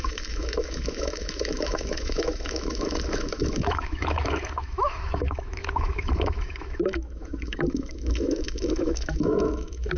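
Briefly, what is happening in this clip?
Underwater water noise at a diver's camera: gurgling and sloshing over a steady low rumble.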